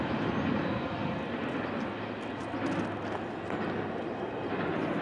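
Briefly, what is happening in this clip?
Norfolk Southern intermodal freight train's double-stack container cars rolling past.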